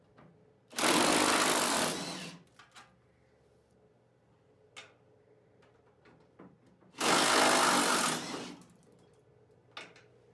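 Cordless impact gun run in two bursts of about a second and a half each, backing out fender bolts, with a few light knocks from handling the panel between them.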